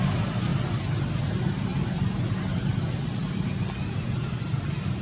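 Steady outdoor background noise, an even low rumble with a hiss above it and no distinct events or animal calls.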